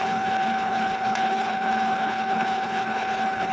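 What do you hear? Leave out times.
HP Color LaserJet CP2025dn laser printer running off a test page: a steady whine and hum of its motors, with scattered short clicks and ticks from the paper feed.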